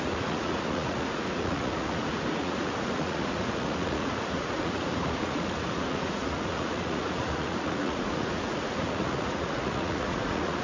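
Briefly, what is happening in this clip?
Creek water rushing steadily over a shallow rocky riffle, an even rushing noise.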